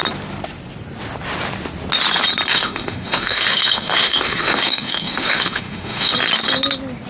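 A heap of empty glass beer bottles clinking and knocking together as they are shifted underfoot, a rapid run of sharp clinks starting about one and a half seconds in and lasting about five seconds.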